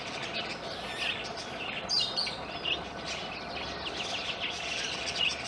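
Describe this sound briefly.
Eurasian coot chicks peeping: many short, high chirps, closely spaced and uneven, over steady background noise.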